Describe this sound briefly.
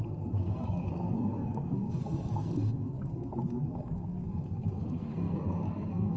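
Scuba diver breathing underwater through a regulator.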